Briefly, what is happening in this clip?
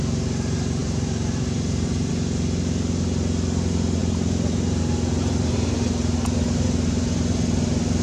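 An engine running steadily, a constant low drone that does not rise or fall.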